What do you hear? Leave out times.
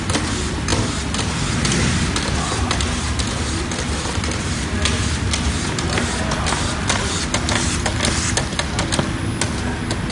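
Flat-surface sticker labeling machine running: a steady conveyor and drive hum with irregular sharp clicks and ticks from the label feed and applicator mechanism.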